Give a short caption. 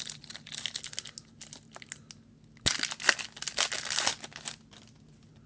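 A 2017-18 Upper Deck Hockey Series One hobby pack's plastic wrapper being torn open by hand, crinkling and tearing in two spells.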